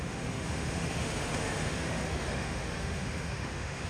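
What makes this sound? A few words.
road traffic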